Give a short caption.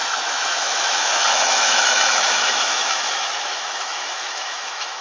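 Small rail-mounted overhead-line maintenance vehicle with a crane running past on the track.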